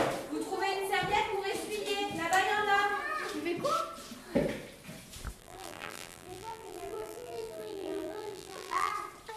Ecole Ampère - Neudorf, Strasbourg, France - Children cooking at school
Some children are preparing cake at an after school program.
7 November 2016